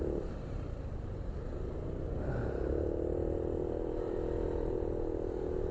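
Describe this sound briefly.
Yamaha NMAX scooter's single-cylinder engine running under way over a steady low rumble of road noise.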